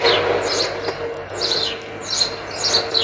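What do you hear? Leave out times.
Small birds chirping rapidly and continuously, with an occasional low cluck from the chickens.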